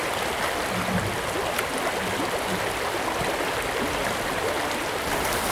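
Steady, even rushing of a flowing creek, with no other clear sound except a faint tick about one and a half seconds in.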